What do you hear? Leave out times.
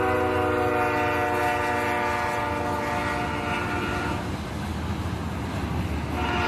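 BNSF diesel locomotive's horn sounding in separate blasts.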